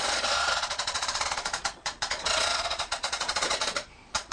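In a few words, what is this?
ride-on toy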